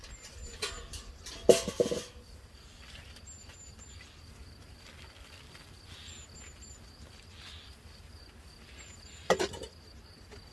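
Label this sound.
metal bucket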